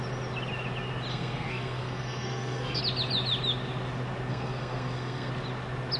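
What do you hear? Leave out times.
Birds chirping.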